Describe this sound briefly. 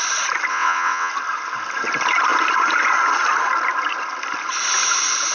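Scuba regulator breathing underwater.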